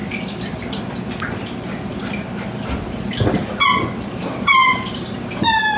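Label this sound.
dog toy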